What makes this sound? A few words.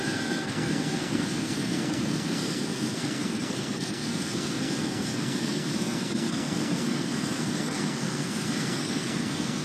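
train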